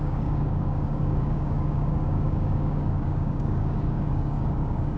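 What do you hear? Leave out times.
Diesel engine of a MAN NG 313 articulated city bus idling steadily while the bus stands at a stop, a low even hum with a faint higher tone in the latter part.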